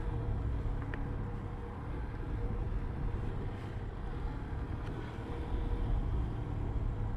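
Motorcycle riding slowly along a gravel dirt road: the engine runs steadily, with rumbling tyre and gravel noise.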